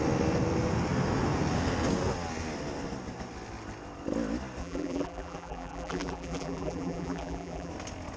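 Beta RR 300 two-stroke enduro bike engine revving under throttle. It is loud and climbing in pitch at first, eases off about two seconds in, and then runs in shorter uneven bursts with light clattering ticks over the rough trail.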